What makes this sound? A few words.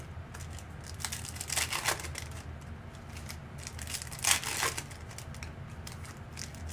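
card pack wrapper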